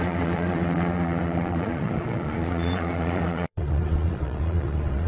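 Crawler bulldozer's diesel engine running steadily under load. After a cut a little under three and a half seconds in, it is replaced by the low, steady engine noise of heavy mining machinery, an excavator and a dump truck.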